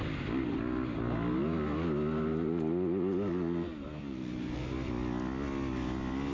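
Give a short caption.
Motocross bike engine heard from on board, revving hard and pulling back over and over as the rider works the throttle and gears around the track, its pitch rising and falling repeatedly.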